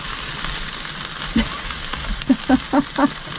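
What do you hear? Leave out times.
Onions sizzling steadily in a frying pan.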